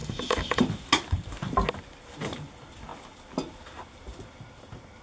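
Footsteps and scuffs on a debris-strewn wooden floor: a quick run of knocks and crunches that thins out after about two seconds into a few scattered ticks.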